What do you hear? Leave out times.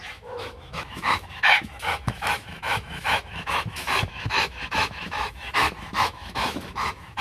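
A Rottweiler panting hard with its tongue out, in rapid, even breaths.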